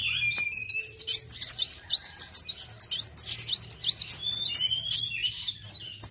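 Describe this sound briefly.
A sunbird.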